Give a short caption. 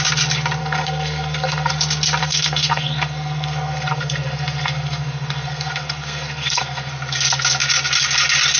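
Deer feeding at a feeder: dense, irregular crunching and rattling of feed, in busy spells that come and go.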